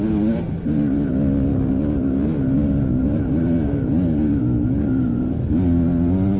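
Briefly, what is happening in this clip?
Kawasaki KMX125's single-cylinder two-stroke engine, fitted with a V-Force 3 reed valve, being ridden hard, its pitch repeatedly rising and falling as the rider works the throttle and gears.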